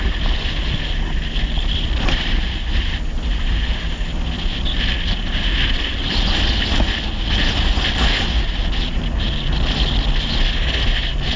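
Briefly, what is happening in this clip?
Personal watercraft engine running under way, its pitch shifting several times with the throttle, over water rushing past the hull and wind buffeting the microphone.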